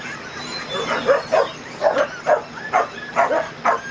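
Kerry Blue Terrier puppies, about three weeks old, yelping and whimpering in a quick run of short, high cries, about two or three a second.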